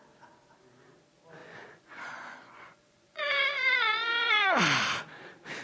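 A man's loud, wavering high-pitched wail without words, held for about a second and a half, then sliding steeply down in pitch into a short breathy rush.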